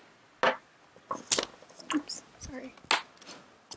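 Handling noise: a few sharp knocks and clicks, the loudest just over half a second in and another about three seconds in, with faint rustles and scrapes between, as a person settles back in front of the camera and its microphone.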